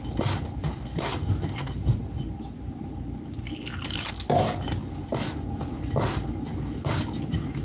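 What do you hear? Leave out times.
A hand working flour in a stainless-steel bowl for dumpling dough.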